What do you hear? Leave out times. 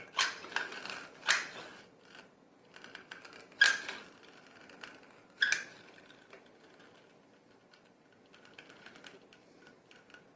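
Caulking gun being worked to lay a bead of silicone sealant.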